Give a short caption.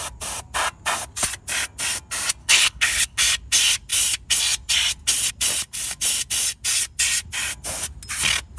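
Aerosol spray can hissing onto a rusty rear wheel hub and brake assembly to clean it.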